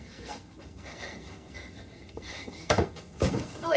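Low room sound with faint scuffs, then two thumps about three seconds in as a child dives onto the carpeted floor, followed by a brief vocal sound.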